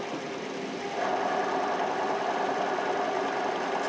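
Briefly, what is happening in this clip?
Milling machine plunging a large shop-made two-flute 2-inch ball nose end mill straight into mild steel without a pilot hole.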